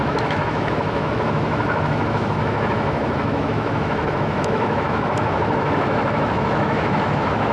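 Steady drone of passing ships' engines, with a few faint steady tones in it, growing a little louder near the end.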